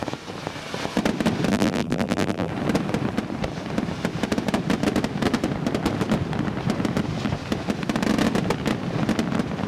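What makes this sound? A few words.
fireworks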